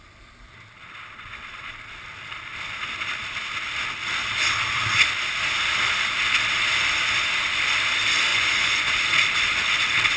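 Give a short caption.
Skis sliding over groomed snow, with wind rushing over the camera's microphone.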